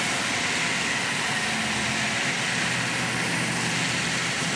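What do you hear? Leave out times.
A 357-cubic-inch LT1 small-block V8 on an engine dyno firing up for the first time.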